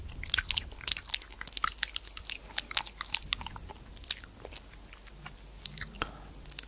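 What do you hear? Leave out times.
Close-miked crunching and crackling: dense, irregular sharp clicks over a steady low hum, like chewing or crunching sounds.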